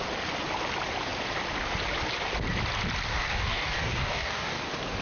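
Bicycle tyres rolling through shallow floodwater, a steady hiss and splash of water spraying off the wheels, with wind buffeting the microphone and growing louder about halfway through.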